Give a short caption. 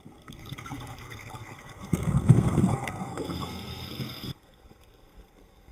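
Scuba diver breathing through a regulator underwater.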